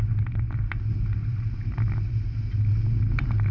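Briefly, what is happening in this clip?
A rallycross car's engine running hard on a dirt course, its loudness rising and falling with the throttle, with many sharp clicks of gravel and stones striking the car.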